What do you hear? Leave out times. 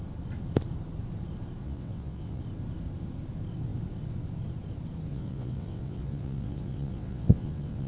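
Insects buzzing in a steady high drone, with a few pulsing trills, over a low steady outdoor rumble. A few short sharp clicks stand out.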